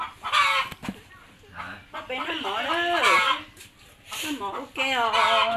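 Domestic chickens clucking, a few drawn-out calls, loudest about halfway through and again near the end.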